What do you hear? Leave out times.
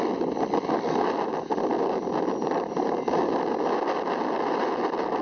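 Electric Mikado Logo 550 RC helicopter flying 3D aerobatics: a steady rotor hum with a faint high motor whine, swelling and dipping as it manoeuvres.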